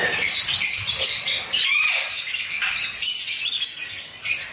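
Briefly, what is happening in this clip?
A crowded aviary of small parrots, lovebirds and cockatiels, squawking and chirping continuously, many birds calling over one another in a dense, shrill chatter.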